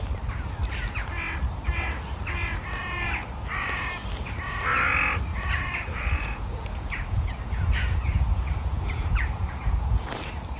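A flock of crows cawing, a run of repeated harsh caws in the first half, then fewer scattered calls, over a steady low rumble.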